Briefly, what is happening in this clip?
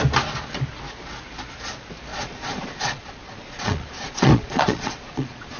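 Hands and parts working inside a car door's stripped inner panel during a window regulator repair.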